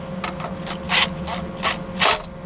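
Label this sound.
impact driver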